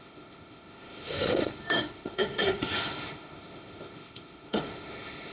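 Metal fork and spoon clinking and scraping against a ceramic noodle bowl while eating. The sharpest clink comes about one and a half seconds in, a few lighter ones follow, and two more come near the end.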